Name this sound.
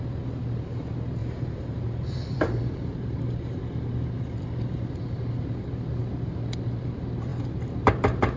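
air conditioner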